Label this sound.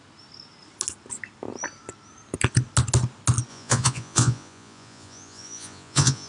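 keyboard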